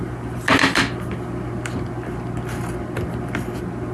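Two or three sharp clacks of hard craft supplies being set down on the work table about a second in, followed by faint ticks of handling.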